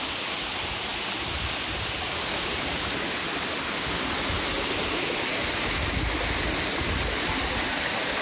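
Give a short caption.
Waterfall: a steady rush of falling water.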